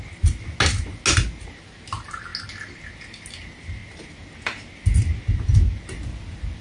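Wooden spoon squeezing fresh mint leaves in a stainless steel mesh strainer, faint soft scraping with a few sharp clicks of wood on metal and some low knocks as the strainer is handled.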